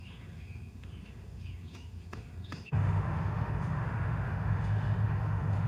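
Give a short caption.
Birds chirping over a low, steady rumble of distant machinery.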